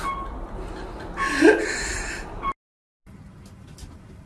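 Crinkling and rustling of a plastic snack bag as marmosets pull and bite at it. About one and a half seconds in there is a short voice-like cry that rises and then falls in pitch. After a sudden cut the sound turns faint, with scattered small clicks.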